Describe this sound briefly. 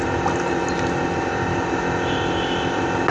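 Chicken korma being spooned out of the pot to serve, over a steady electrical hum.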